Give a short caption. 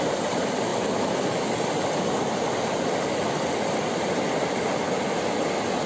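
Fast white water of Catherine Falls rushing over rock, recorded right at the water's edge: a loud, steady rush.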